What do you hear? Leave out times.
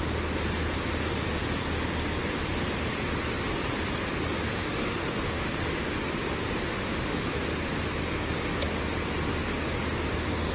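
Steady rushing outdoor noise of wind and water over open water.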